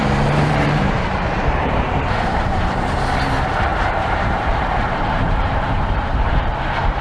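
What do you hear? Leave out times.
BMW X4 M Competition (F98) driving at speed: steady tyre and road rush with its twin-turbo 3.0-litre straight-six running underneath.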